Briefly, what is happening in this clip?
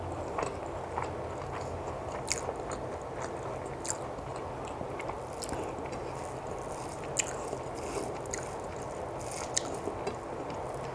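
A person chewing mouthfuls of rice and amaranth greens fried with poppy seeds, close to the microphone, with frequent small clicks of mouth noise. Her fingers mix the rice and greens on the plate.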